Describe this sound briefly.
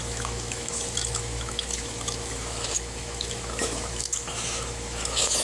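Eating soup from a mug: a spoon clicking and scraping against the mug, with wet slurping and chewing sounds, scattered throughout over a steady low hum.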